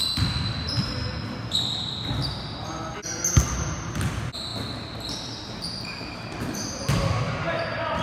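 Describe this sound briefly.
Pickup basketball on a hardwood gym floor: a basketball bouncing in repeated sharp thuds, with sneakers squeaking and players calling out, all echoing in the large gym.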